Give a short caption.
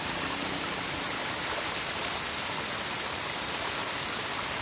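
Floodwater spilling over the edge of a flooded road in a thin sheet, a steady rushing splash of falling water.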